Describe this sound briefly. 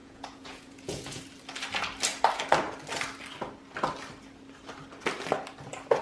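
Clear plastic storage bins clattering and knocking on a countertop as they are handled and set down, with small wrapped cheeses dropped into them: irregular clicks and knocks throughout, over a faint low steady hum.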